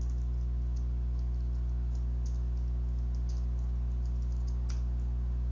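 Computer keyboard keys being pressed, a scatter of faint clicks with a sharper one near the end, over a steady low electrical hum.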